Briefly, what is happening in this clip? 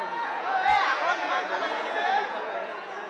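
Spectators in the stands chattering, several voices overlapping.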